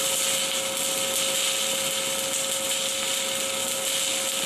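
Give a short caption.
Stick-welding arc on stainless steel, a vertical-up cover pass, burning with a steady crackling hiss over a constant hum.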